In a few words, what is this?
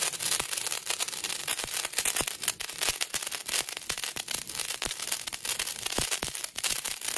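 firework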